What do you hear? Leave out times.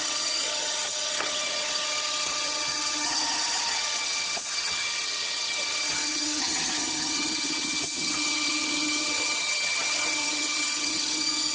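CNC drilling and milling center for furniture panels working a particleboard panel: the spindle motors run with a steady whine of several high tones while the bits drill and mill the board.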